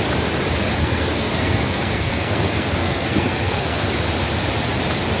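Steady rushing wind noise buffeting the microphone, with a fluctuating low rumble.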